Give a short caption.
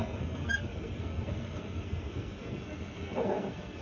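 Cabin noise of a moving bus heard from inside near the front: a steady rumble of engine and road noise, with scattered clicks and rattles.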